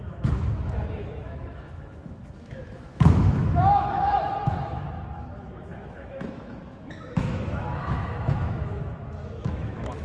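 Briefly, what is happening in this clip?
Indoor volleyball play in a gymnasium: repeated sharp slaps of the ball being struck and hitting the hard floor, echoing in the hall.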